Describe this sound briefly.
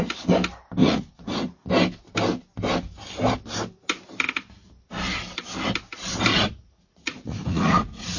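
A chalky piece drawn across the paper face of a sheet of drywall, writing letters in many short, scratchy strokes with brief pauses between them.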